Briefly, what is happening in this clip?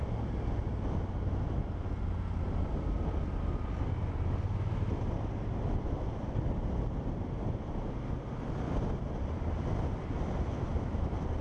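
Yamaha TDM 900's parallel-twin engine running under way, heard with heavy wind rush and buffeting on a helmet-mounted microphone.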